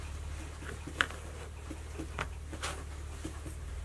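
Cats' paws and claws tapping and scratching on a cardboard box as they play, a few scattered light taps and scrapes, the sharpest about a second in, over a steady low hum.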